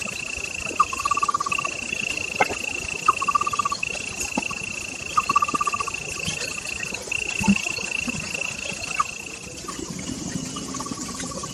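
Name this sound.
insect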